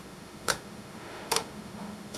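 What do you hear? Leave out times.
Glittery clear slime squeezed and kneaded by hand, giving a dense run of crackly squelches and air-bubble pops.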